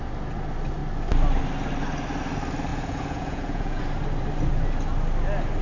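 Steady low hum of a car's running engine heard from inside the cabin, with a sudden change in the drone about a second in.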